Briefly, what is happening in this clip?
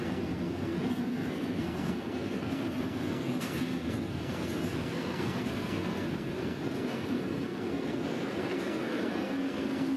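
Freight train of pocket wagons carrying lorry semitrailers rolling past close by: a steady rumble of steel wheels on the rails with scattered clicks as the wagons go by.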